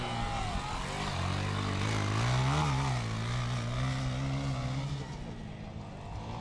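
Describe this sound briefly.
Motocross bike engine revving up and down as it is ridden over a dirt course.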